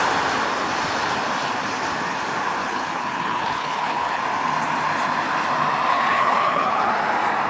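Airbus A330-243's Rolls-Royce Trent 700 engines, a steady rushing jet noise that fades as the airliner moves away on its landing, then grows a little louder again in the last few seconds.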